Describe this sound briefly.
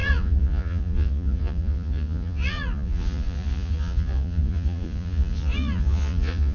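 Seagulls calling.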